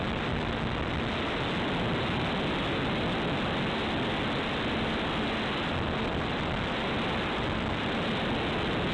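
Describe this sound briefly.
Steady, loud rush of airflow and propeller noise picked up by a small camera riding on an electric ParkZone T-28 Trojan radio-controlled model plane in flight, with a faint low hum that comes and goes.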